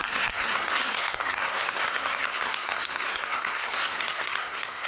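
Audience applauding steadily: a dense wash of many hands clapping, easing slightly near the end.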